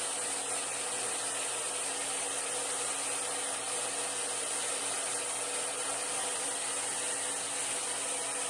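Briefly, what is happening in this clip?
A handheld hair dryer blowing steadily: a constant rush of air with a steady motor hum underneath, unchanging throughout.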